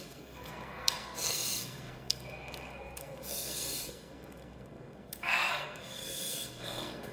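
A man's sharp breaths in and sniffs through mouth and nose, about one every two seconds, the loudest about five and a half seconds in, as he eats very spicy chili-sauced fish: a reaction to the chili heat.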